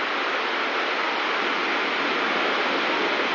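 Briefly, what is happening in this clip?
Heavy storm rain pouring down steadily, a dense even hiss.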